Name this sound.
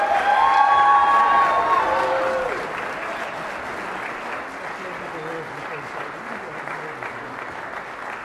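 audience applause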